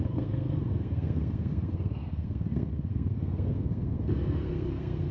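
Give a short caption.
Honda CRF230 trail bike's single-cylinder four-stroke engine running under throttle on a rough trail, its note rising and falling, with many knocks and rattles from the bike jolting over rocks and ruts.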